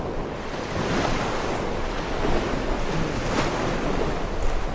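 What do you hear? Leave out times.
Sea surf washing onto the shore, with wind blowing across the microphone as a steady rushing noise.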